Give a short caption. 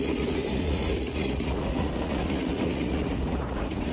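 Train cars rolling past with a steady clatter of wheels over rough track, at a spot the uploader calls really bad, and some faint wheel squeal.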